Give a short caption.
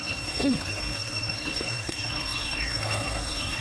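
Outdoor ambience of steady high-pitched insect drone.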